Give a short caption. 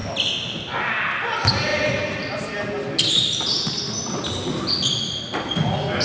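Basketball being played on a hardwood gym floor: sneakers squeak again and again, the ball bounces, and players' voices call out indistinctly, all echoing in the large gym.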